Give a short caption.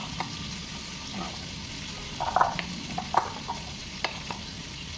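Wooden spatula stirring and tossing sticky sauced black bean noodles in a glass mixing bowl: a steady wet squelching hiss, broken by irregular sharp clinks of the wood against the glass.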